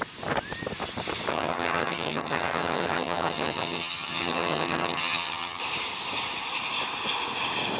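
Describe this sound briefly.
Boeing 747 freighter's four jet engines on landing approach, passing low and close.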